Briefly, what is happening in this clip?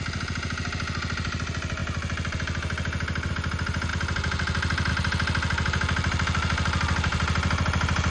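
An engine running steadily with a low, even pulsing.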